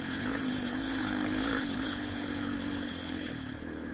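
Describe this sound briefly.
Single-cylinder four-stroke quad engine under hard riding, its pitch rising and falling again and again as the throttle is opened and closed.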